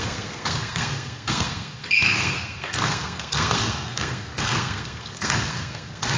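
Basketball being dribbled on a hardwood gym floor, about two bounces a second, each bounce echoing. A short high squeak comes about one and a half seconds in.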